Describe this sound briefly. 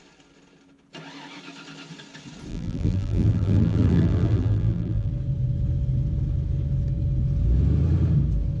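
Engine of an older full-size 4x4 pickup running under load and revving as it crawls up a rocky trail through puddles.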